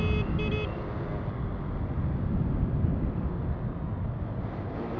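Motorcycle ride heard on the camera's microphone: a Mondial 125 KT's single-cylinder engine running under steady wind rush. A horn sounds twice, briefly, in the first second.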